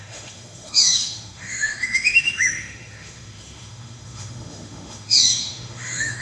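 A bird singing the same short phrase twice, about four seconds apart: a high falling note, then a quick run of rising chirps. A low steady hum lies underneath.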